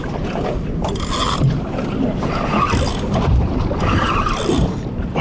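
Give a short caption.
Wind buffeting the microphone and choppy water slapping against a small fishing boat's hull, with irregular low thumps.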